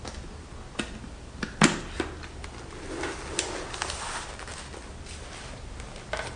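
Carbon full-face AGV Pista RR motorcycle helmet being pulled on over the head: light rubbing of the padding with scattered small clicks and knocks from the shell and chin strap, the sharpest about one and a half seconds in.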